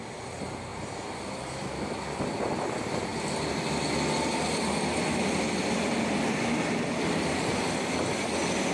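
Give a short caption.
Electric commuter train running past on the near track.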